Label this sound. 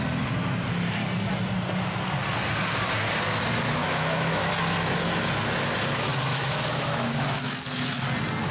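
race car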